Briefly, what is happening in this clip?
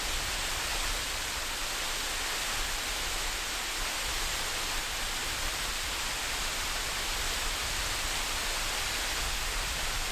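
Small tiered waterfall and the stream below it: a steady rush of falling and running water.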